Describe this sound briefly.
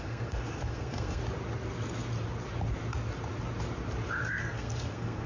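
Light scattered knocks and scrapes of a serrated kitchen knife on a wooden cutting board as diced tomatoes are pushed about, over a low steady hum.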